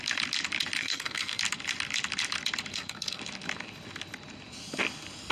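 Aerosol spray paint can being shaken hard, its mixing ball rattling rapidly inside the metal can, which mixes the paint before spraying. The rattling stops about three seconds in, and two brief sounds follow near the end.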